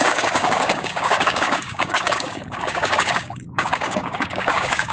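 Muddy water splashing and sloshing as a plastic toy train is swished rapidly back and forth in it by hand to wash it, with a brief break about two-thirds through.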